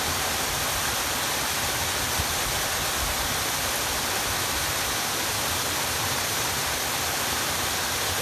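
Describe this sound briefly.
Two-tiered mountain waterfall pouring steadily down a rock face: a constant, even hiss of falling water.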